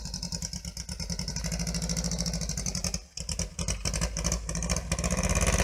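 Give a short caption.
VW Beetle's air-cooled flat-four engine with a short upswept exhaust, running with a rhythmic exhaust beat as the car moves slowly.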